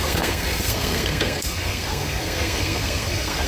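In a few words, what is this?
harness buckle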